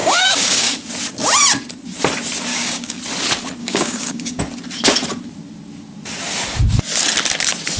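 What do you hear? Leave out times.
Close-up packing handling sounds: small plastic gadgets picked up and set down with sharp clicks and taps, fabric rustling as a towel is folded into a pouch, and rasping zipper pulls.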